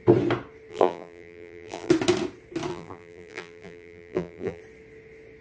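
Plastic dispenser control-board panel and a screwdriver knocking and clicking as the board is handled and worked loose from a refrigerator's dispenser housing. The knocks come in a string of about eight, the loudest cluster about two seconds in, over a faint steady hum.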